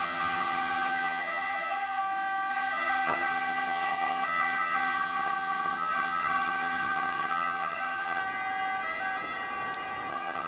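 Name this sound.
fire engine siren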